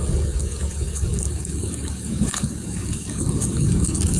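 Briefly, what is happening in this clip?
A knife blade cutting notches into a paper hunting tag held against tree bark: faint scraping with a few sharp clicks, over a steady low rumble.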